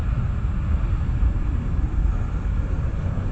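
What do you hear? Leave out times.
Boeing 737-800's CFM56 turbofan engines on a landing approach.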